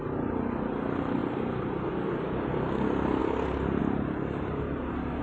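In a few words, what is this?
vehicle engine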